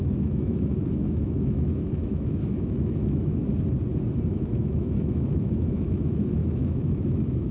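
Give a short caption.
Cabin sound of an Airbus A321-231 on its takeoff roll: its IAE V2500 turbofans at takeoff thrust and the wheels running on the runway make a steady, loud low rumble.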